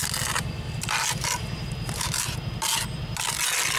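A small steel trowel scraping wet rapid-set cement onto a concrete step in a series of short strokes, working the patch into the damaged edge.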